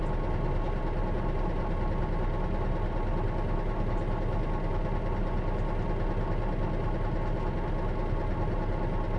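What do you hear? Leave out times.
Diesel engine of a 2002 Mitsubishi Fuso Aero Bus coach (KL-MS86MP), heard from inside the bus. It runs at a steady, unchanging pitch over a constant low rumble.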